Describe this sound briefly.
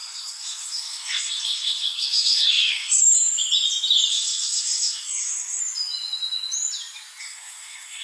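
Songbird singing.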